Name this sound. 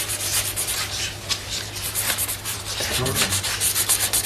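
pen writing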